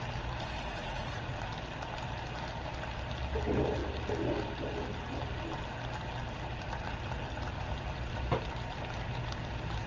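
Sugar syrup boiling in a stainless steel saucepan: faint steady bubbling and crackling as the syrup thickens toward caramel and its bubbles grow larger. A single small click near the end.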